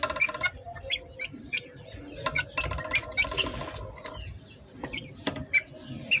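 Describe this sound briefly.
Young Aseel chickens, about four months old, peeping and clucking in short scattered calls.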